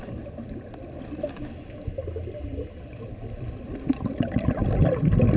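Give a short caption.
Underwater bubbling and gurgling from a scuba diver's exhaled breath, heard through the GoPro's waterproof housing.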